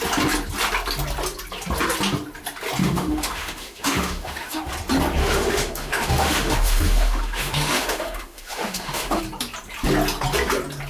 Satlia, Crete - opening in the rock filled with sea water
a hole in the rocks at the sea. waves pumping water into the opening form underneath the rocks. thumpy splashes, pipe like, juicy, metallic reverb.